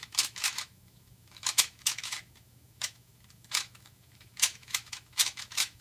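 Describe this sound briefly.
A 3x3x3 speedcube being solved fast by hand, its layers clicking and clacking in quick flurries of turns with short pauses between, ending in a louder knock.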